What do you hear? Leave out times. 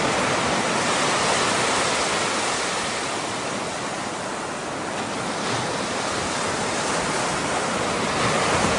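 Ocean surf breaking and washing up a sandy beach.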